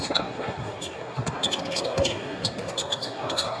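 A basketball being dribbled on a hardwood court, with short sneaker squeaks, over the steady murmur of an arena crowd.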